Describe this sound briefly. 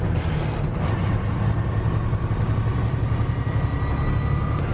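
1982 Mack R-Series truck's diesel engine pulling hard, heard inside the cab, with a thin whine that climbs slowly as the truck gathers speed.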